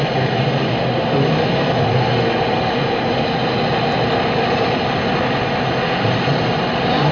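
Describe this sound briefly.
Large RC scale model aircraft engines running on the runway.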